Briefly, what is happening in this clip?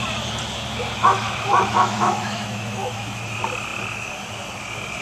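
A steady evening chorus of frogs calling.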